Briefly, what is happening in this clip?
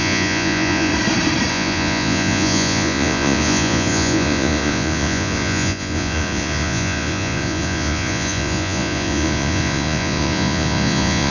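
A loaded freight train's cars rolling past a grade crossing, with a steady heavy rumble and a continuous metallic squeal from the wheels on the rails.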